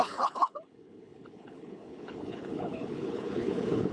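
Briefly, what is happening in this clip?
Strong wind rumble on the microphone over surf breaking on the beach, with a few short, sharp clicks.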